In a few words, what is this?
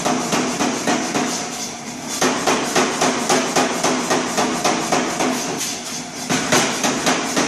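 power hammer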